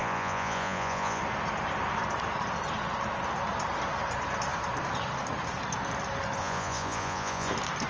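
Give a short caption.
A ridden horse's hoofbeats on soft sand arena footing, with light clicking and jingling from the tack over a steady hiss.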